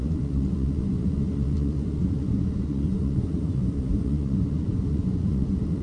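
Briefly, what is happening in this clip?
Steady cabin noise heard from a window seat inside a Boeing 737-500 airliner in flight: a constant low rumble of airflow and CFM56 turbofan engines, with a faint steady hum under it.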